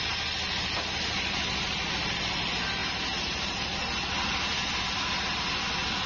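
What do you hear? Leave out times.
Large vertical band saw mill running steadily while its blade cuts lengthwise through a big log.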